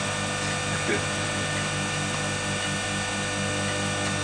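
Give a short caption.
A steady electric hum.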